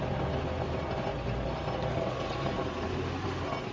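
Truck engine running with a steady low drone as the truck drives along a rough dirt road; the engine eases off near the end as the truck comes to a stop.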